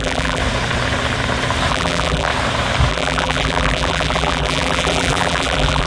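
Breaded crappie fillets deep-frying in hot oil in a wok: a steady sizzle of bubbling oil.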